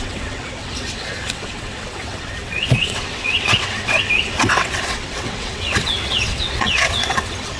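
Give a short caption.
A bamboo pole knocking into hard clay soil as it is jabbed down to bore a hole.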